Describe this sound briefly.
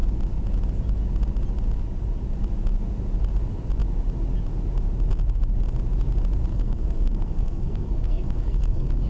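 Steady low rumble of engine and road noise inside a moving Mercedes-Benz car's cabin, picked up by a dashboard camera while cruising.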